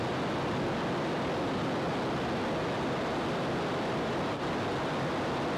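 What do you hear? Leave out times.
Steady rushing of wind and sea water around the Ogasawara Maru ferry under way.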